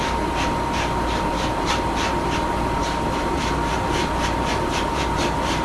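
Paintbrush loaded with acrylic paint stroking back and forth on a stretched canvas, a soft scratchy brushing at about three strokes a second.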